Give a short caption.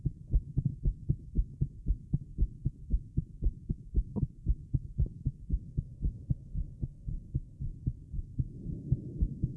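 A woman's fast heartbeat heard through a Littmann acoustic stethoscope on her chest: a steady, quick run of low thuds.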